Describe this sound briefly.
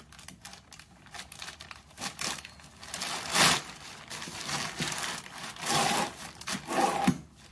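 Thin black plastic sheeting crinkling and rustling in irregular bursts as it is handled and cut with a utility knife.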